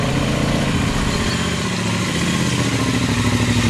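Triumph Speedmaster motorcycle engine running as the bike approaches, growing louder near the end with its note rising, over the hiss of tyres on the wet road.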